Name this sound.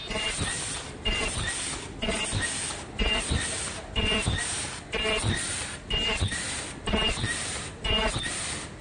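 mask machine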